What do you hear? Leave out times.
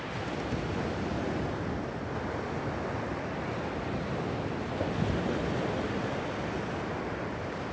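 Sea surf breaking on a sandy beach, a steady rushing that swells and eases.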